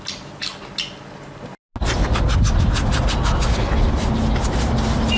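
Close-up eating sounds: a few crisp crunches while chewing, then after an abrupt cut, louder rapid crunching over a steady low rumble.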